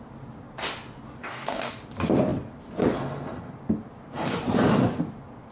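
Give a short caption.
Hand tools and sheathed electrical cable handled on a wiring practice board: a string of light knocks and clicks.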